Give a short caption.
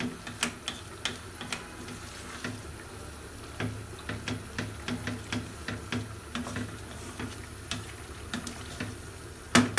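Wooden spatula stirring chicken and moong dal being sautéed in spiced oil in an aluminium pot, with repeated light clicks and scrapes against the pot and a couple of louder knocks.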